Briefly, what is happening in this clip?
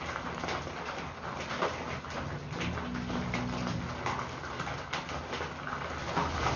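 Domestic pigeons cooing, with many short clicks and taps of beaks pecking seed from a feed tray.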